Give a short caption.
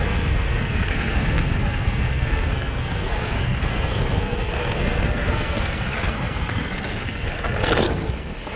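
Wind noise on the microphone over the steady rumble and crunch of mountain bike tyres rolling on a gravel track.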